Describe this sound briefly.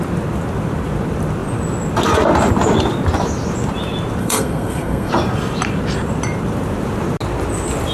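Small birds chirping over a steady background hiss, with tea things being handled.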